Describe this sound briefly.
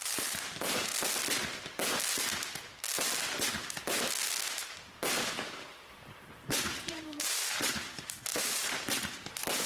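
Gaoo Kinetic 27-shot, 30 mm firework battery (cake) firing.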